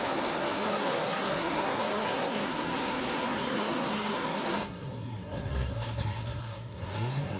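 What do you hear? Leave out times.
2009 Boostpower 625 hp V8 marine racing engine running on an engine dyno through open tube headers.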